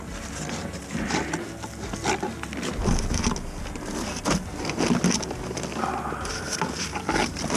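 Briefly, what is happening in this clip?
A drain-cleaning cable working through a kitchen drain line clogged solid with disposal waste.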